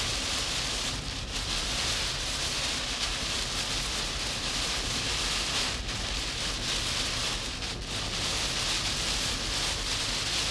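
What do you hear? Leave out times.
Heavy tropical-storm rain and wind pelting a moving vehicle's windshield, heard from inside as a steady loud hiss with a low rumble underneath.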